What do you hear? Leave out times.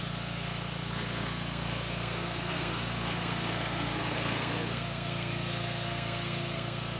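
Pressure washer running and spraying water onto a car's wheel and tyre: a steady motor hum under a hissing jet.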